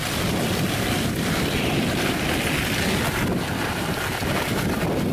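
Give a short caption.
Dogsled runners hissing over packed snow as the husky team pulls, with wind buffeting the microphone.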